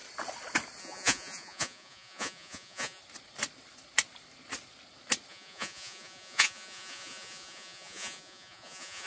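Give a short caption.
A long series of sharp knocks or strikes.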